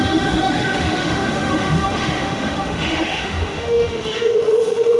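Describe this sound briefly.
Paris Métro line 10 train (MF 67 stock) passing through the station on the opposite track without stopping: wheel and rail rumble with a motor whine in several steady tones.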